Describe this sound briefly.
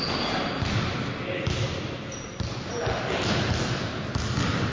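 Basketball bouncing and knocking on a sports-hall court during play, many times over, with brief high squeaks and indistinct players' voices ringing in the large hall.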